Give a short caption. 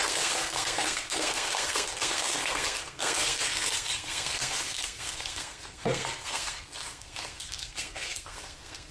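Newspaper being crumpled and squeezed by hand into a ball.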